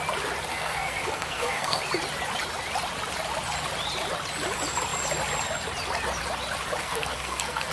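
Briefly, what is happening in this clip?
Steady trickling running-water noise like a small stream, with a few faint high whistles.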